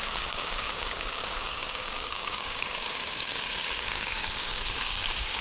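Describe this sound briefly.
Melted ice cream and wafer cone sizzling and bubbling on the hot plates of an electric waffle maker, a steady frying hiss.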